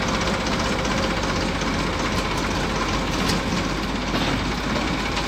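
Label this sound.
tractor engine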